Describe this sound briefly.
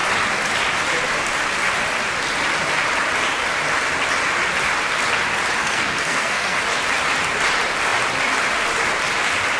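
Concert audience applauding steadily, a dense, even run of clapping that keeps going throughout.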